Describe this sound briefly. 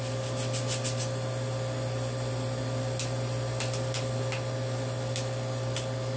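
A steady low electrical hum, with scattered light clicks and taps as a frozen phone and its metal mid-frame are handled and pried in gloved hands.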